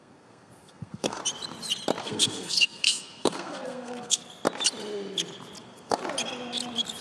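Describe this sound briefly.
Tennis rally on an indoor hard court.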